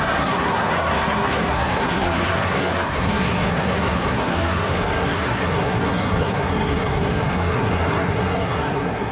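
Diesel locomotive and bi-level passenger train pulling away: a steady engine rumble and rail noise that slowly fade.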